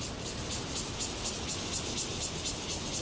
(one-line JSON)
{"title": "樟原橋, Taitung County - Cicadas sound", "date": "2014-11-08 10:17:00", "description": "Cicadas sound, Traffic Sound\nZoom H2n MS+XY", "latitude": "23.40", "longitude": "121.48", "altitude": "26", "timezone": "Asia/Taipei"}